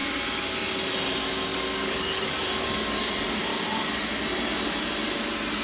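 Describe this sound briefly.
iRobot Roomba robot vacuum running across a hardwood floor.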